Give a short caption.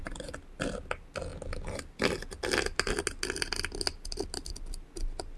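Needle tool scratching as it is drawn through a soft clay slab, cutting around a template edge.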